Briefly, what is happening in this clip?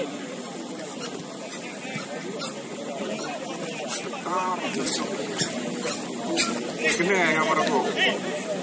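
Indistinct voices and calls of people at a football match, heard from a distance, with scattered sharp clicks.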